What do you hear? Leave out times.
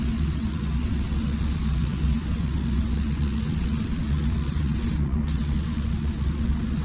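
Steady hiss of a SATA Jet 5000 RP spray gun with a 1.3 mm nozzle spraying paint, over the constant low rumble of the paint booth's airflow.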